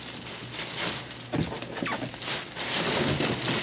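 Irregular rustling, crinkling and light knocks, like things being handled and moved about, with no clear rhythm.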